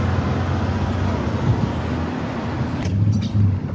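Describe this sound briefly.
Busy street traffic.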